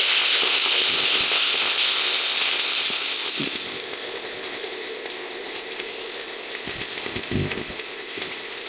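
King prawns and garlic frying in oil in a cast iron pan over a campfire: a steady sizzle that grows fainter about three and a half seconds in.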